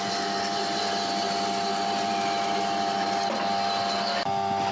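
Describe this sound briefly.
Irregular knocks and scrapes of a heavy wooden log being shifted on a workbench.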